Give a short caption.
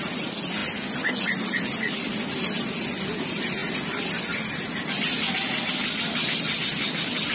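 Garden ambience.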